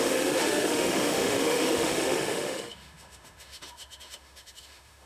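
A loud, steady rushing noise cuts off abruptly about two and a half seconds in. After it come faint scratching and light clicks of a paint marker being drawn across the steel axe head on the anvil.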